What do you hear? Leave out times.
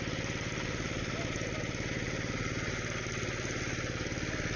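An engine running steadily at an even speed, with no change in pitch or level.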